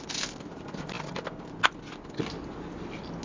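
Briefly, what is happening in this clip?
Plastic crinkling and tearing as a straw is unwrapped for a small drink carton.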